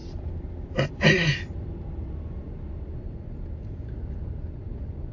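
Low, steady rumble of a vehicle driving slowly along a road.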